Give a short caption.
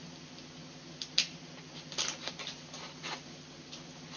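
Packaging crinkling and rustling as it is handled, in short irregular spells with a few light clicks and taps.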